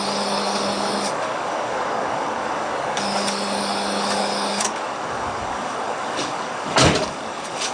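Electric fuel pump of a Jeep Cherokee XJ buzzing twice, each run lasting about a second and a half, as the ignition is switched on to prime and pressurize the fuel rail without starting the engine. A single sharp knock follows near the end.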